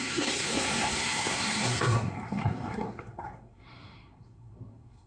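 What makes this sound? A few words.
water tap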